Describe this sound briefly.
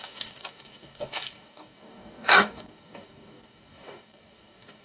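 A metal spoon clinks against an enamel basin with a brief ring.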